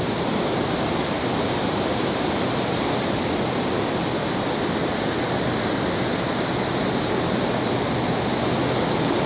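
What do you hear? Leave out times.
Steady outdoor background noise, an even hiss with no distinct events, over a faint low hum.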